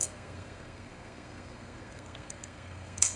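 A few small clicks of steel trigger parts in a Winchester Model 94AE lower tang being handled and pressed together, the loudest about three seconds in.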